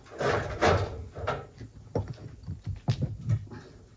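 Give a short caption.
Irregular scraping and knocking, as of old timber and rubble being handled during roof demolition work. The sounds come in short separate bursts.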